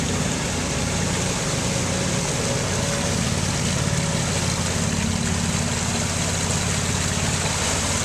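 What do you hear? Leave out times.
Engines of amphibious 8x8 ATVs running steadily as the machines drive through shallow muddy water, a low even drone under a constant hiss of noise.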